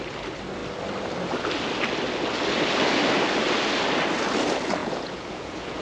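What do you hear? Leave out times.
Small sea waves breaking and washing up the shore.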